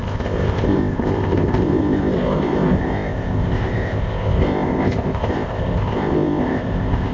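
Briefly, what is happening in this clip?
A 2021 KTM 300 TPI's single-cylinder two-stroke engine runs continuously while being ridden, its pitch rising and falling as the throttle is opened and closed.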